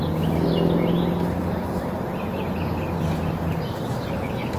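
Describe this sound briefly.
Birds chirping in short repeated calls over a low, steady background hum.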